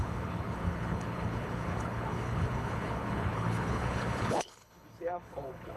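Golf driver striking a teed-up ball: one sharp, loud crack about four and a half seconds in, over a steady low background hum.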